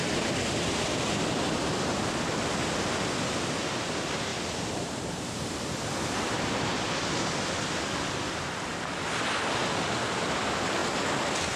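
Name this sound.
ocean waves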